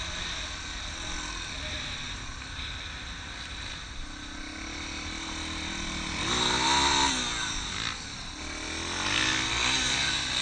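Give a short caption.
Dirt bike engine running and revving up and down as it rides over sand, with low wind rumble on the microphone.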